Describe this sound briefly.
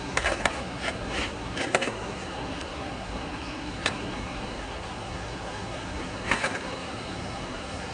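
Steady outdoor hiss with several small, sharp clicks and knocks in little groups: a skateboard being shifted about with its tail set on the coping of a concrete ramp, ready to drop in.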